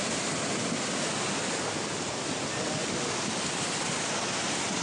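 A muddy, swollen river in flood rushing past in a loud, steady torrent.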